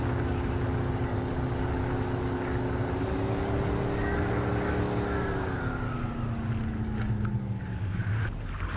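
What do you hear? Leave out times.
Tow boat engine droning steadily under the rush of wind and water.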